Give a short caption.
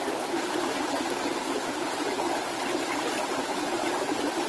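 A shallow rocky stream running steadily over stones, with occasional small splashes from hands moving in the water.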